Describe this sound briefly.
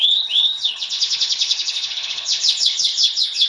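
Domestic canary singing almost without pause: long runs of very fast rolling trills mixed with short rising whistled notes.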